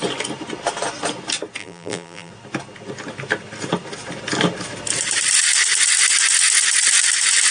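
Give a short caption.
A plastic toy-robot gearbox being handled, with scattered clicks and knocks of small plastic parts.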